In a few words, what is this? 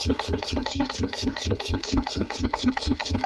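Stirling engine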